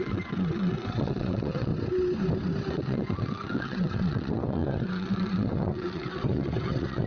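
Massey Ferguson 385 tractor's four-cylinder diesel engine running under load as its front dozer blade pushes soil, the engine pitch rising and falling with the throttle.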